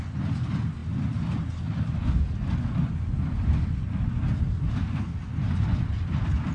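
John Deere 1025R subcompact tractor's three-cylinder diesel running under load while driving a John Deere 327 small square baler, with the baler's mechanism clattering steadily over the low engine drone.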